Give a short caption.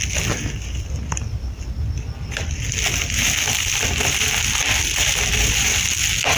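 Clear plastic bubble wrap crinkling and crackling as it is handled and pulled off a small box.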